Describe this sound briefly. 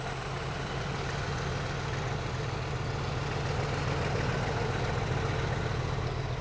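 Birdsong over a quiet rural background.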